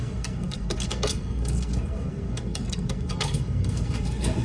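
Coins jingling and clinking as they are fed into the coin slot of a subway MetroCard vending machine: a scatter of short sharp clicks over a steady low rumble.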